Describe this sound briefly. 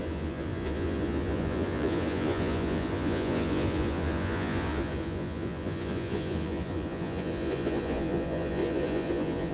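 Freight cars of a Union Pacific manifest train rolling past at close range: steel wheels running on the rails with a steady, continuous rolling noise and some faint steady tones on top.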